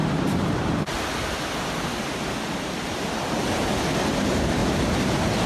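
Small waves breaking and washing up a sand beach: a steady rush of surf that swells a little toward the end, with a sudden brief break about a second in.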